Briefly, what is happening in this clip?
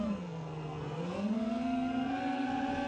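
Electric motors and propellers of a small drone whining, heard from its onboard camera, the pitch rising and falling with the throttle.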